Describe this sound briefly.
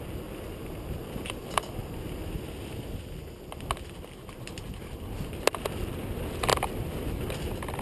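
Mountain bike riding fast down a dirt singletrack.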